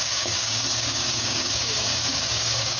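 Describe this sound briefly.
Chicken pieces sizzling in hot oil in a steel pan as a metal spatula stirs them. The spatula scrapes the pan and clicks against it many times over the steady frying hiss.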